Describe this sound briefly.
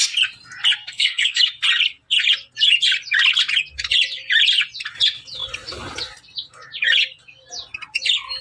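A flock of budgerigars chirping and chattering, many short calls overlapping with hardly a pause.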